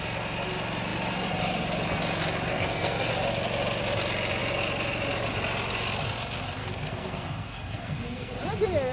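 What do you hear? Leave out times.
Open-air market sound: a small engine running steadily under the chatter of people nearby.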